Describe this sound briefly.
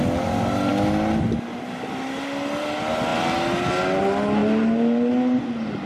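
Porsche 911 flat-six engines accelerating away.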